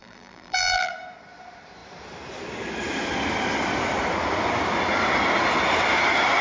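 One short, sharp train horn blast about half a second in. Then the rolling noise of a BLS Cargo electric locomotive and its intermodal freight wagons passing close by, building steadily and loudest near the end.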